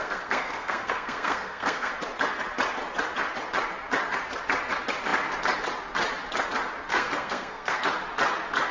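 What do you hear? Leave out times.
A crowd applauding, many hands clapping densely and steadily.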